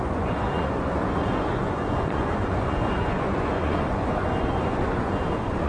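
Steady low rumbling background noise, with faint thin high tones now and then.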